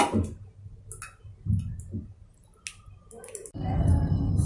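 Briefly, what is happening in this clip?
A metal ladle clicking and knocking against a pressure cooker and a serving bowl as thick dal is ladled out, a few separate taps.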